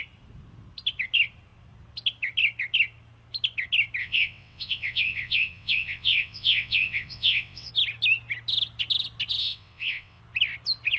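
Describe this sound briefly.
Small birds chirping in quick runs of three to five short, falling chirps.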